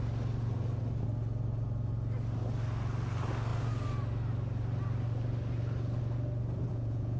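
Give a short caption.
A utility vehicle's engine running at a steady, even speed while driving.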